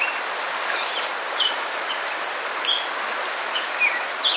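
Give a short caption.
Steady rush of a small river running fast over riffles, with many short bird chirps and calls throughout.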